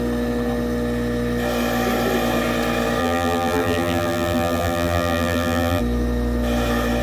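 Bench grinder running with a steady motor hum while a small metal switch part is held against its wire wheel, the wheel scratching the casting flashing off. The scratchy brushing comes in about two seconds in and stops briefly about six seconds in before resuming.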